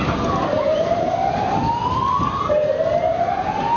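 A whooping siren that rises in pitch over about two seconds and starts over three times, above the steady rumble of a Sobema Superbob ride running at speed.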